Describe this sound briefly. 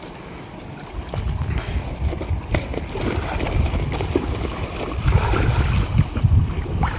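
Shallow stream water sloshing and trickling as people wade through it and handle a fishing net, with a few small splashes and low rumbles that come and go.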